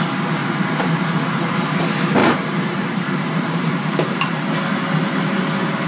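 A dish or spoon knocks sharply once about two seconds in, with a lighter clink about four seconds in, as a bowl of mashed potatoes is dished up with a spoon. A steady low hum runs underneath.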